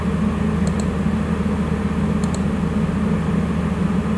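Steady low hum of microphone room noise, with a few faint double clicks of a computer mouse, three pairs spaced about a second and a half apart, as slides are clicked through.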